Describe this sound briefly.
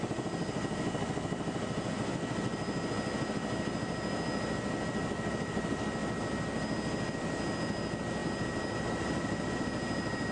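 Bell 206 JetRanger helicopter in flight, heard from inside the cabin: the steady whine of its Allison 250 turboshaft, several high tones held throughout, over a constant wash of rotor and airflow noise.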